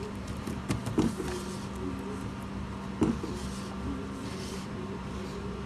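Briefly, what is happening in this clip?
Coloured pencil rubbing back and forth on paper while shading, a steady scratchy rasp.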